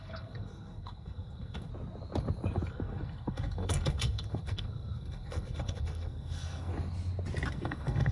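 Scattered metallic clicks and clinks as seat-back springs are hooked back onto the wire frame of a power lumbar support, with a couple of sharper snaps about three and a half seconds in.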